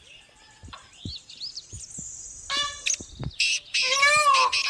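Small birds chirping and whistling with quick gliding notes. About halfway through and again near the end, two loud, drawn-out calls, each a single rising-then-falling note, sound over them.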